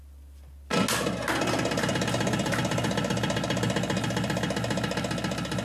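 Darbuka (goblet drum) breaking a short pause about a second in with a few sharp strokes, then a fast, dense roll of rapid strokes.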